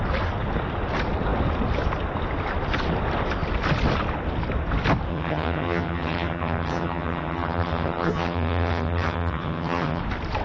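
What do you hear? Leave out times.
Wind buffeting the microphone over the steady wash of choppy sea around a Stellar S18 G2 sea kayak being paddled.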